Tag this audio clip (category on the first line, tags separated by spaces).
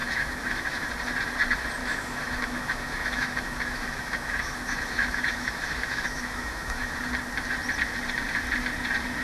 Soundscapes > Nature
soundscape Dendrophone field-recording sound-installation natural-soundscape raspberry-pi artistic-intervention phenological-recording nature weather-data alice-holt-forest modified-soundscape data-to-sound